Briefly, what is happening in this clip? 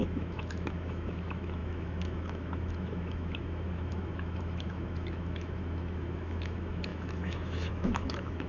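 Biting and chewing into chocolate-and-almond-coated ice cream bars: scattered crunches and wet mouth clicks over a steady low hum.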